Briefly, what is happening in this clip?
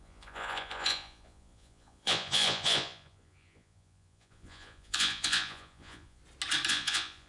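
Cordless power driver with a hex socket driving hex-head screws through a galvanized steel plate into a timber block, running in four short bursts.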